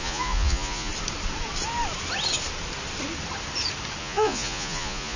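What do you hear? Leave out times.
Monkeys giving short, high squeaky calls, several rising and falling in pitch.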